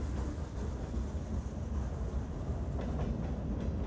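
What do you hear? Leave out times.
CSX manifest freight train's cars rolling past close by: a steady rumble of steel wheels on rail, with clickety-clack as the wheels cross the rail joints.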